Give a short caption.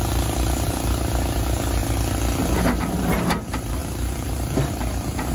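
Tata Hitachi 120 excavator's diesel engine running steadily under load as it lifts a large boulder and swings it over to a truck.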